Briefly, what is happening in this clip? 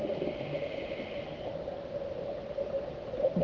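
Underwater sound through a camera housing: a steady drone, with three louder muffled rumbling surges of bubbles from scuba divers exhaling through their regulators.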